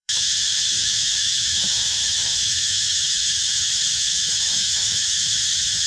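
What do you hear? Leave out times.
Steady, high-pitched insect chorus, a dense unbroken drone of buzzing insects such as cicadas.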